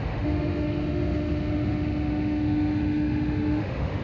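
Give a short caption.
Steady low roar of Niagara's Horseshoe Falls.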